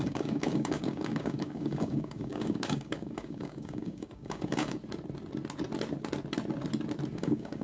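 Chunks of raw potato coated in oil dressing tumbling and knocking inside a lidded glass bowl as it is shaken to mix them: a rapid, continuous clatter.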